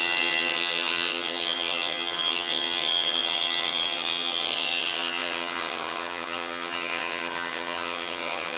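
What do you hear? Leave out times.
Shunting move of InterCity coaches and a DB Class 101 electric locomotive rolling slowly through the station, with steady wheel-on-rail rumble.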